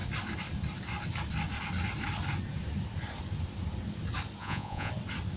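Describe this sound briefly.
Charcoal pencil scratching on paper in quick, short shading strokes.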